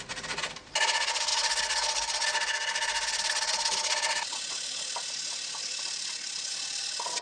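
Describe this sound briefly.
Hand-sanding a wooden saw handle: sandpaper and a cloth-backed abrasive strip rubbed back and forth over the wood's curved edges in scratchy strokes, with short pauses.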